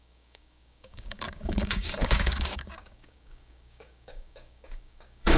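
Scattered clicks and rustling from movement at a desk, densest from about one to three seconds in, then one sharp, loud knock near the end.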